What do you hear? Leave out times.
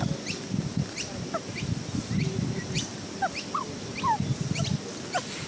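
Young Australian magpie giving faint, short chirps scattered through, over low rumbles of handling noise.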